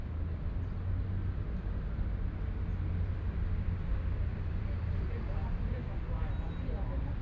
Environmental sounds, Traffic Sound, Birds, Voice chat between elderly